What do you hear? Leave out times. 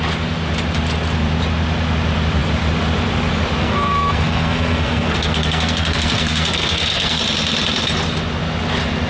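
Nordco production spiker gauger's engine running steadily.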